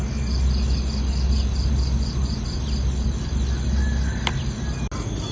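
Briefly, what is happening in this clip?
Outdoor ambience: insects chirping in steady runs of fast pulses, a rooster crowing a couple of times in the distance along with other bird calls, over a low steady rumble.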